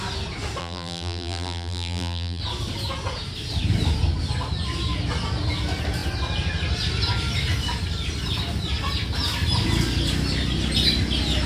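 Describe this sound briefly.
Background chickens clucking.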